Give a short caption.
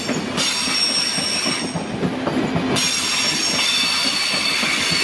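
SBB Re 460 electric locomotive hauling double-deck IC2000 coaches slowly through curved station pointwork.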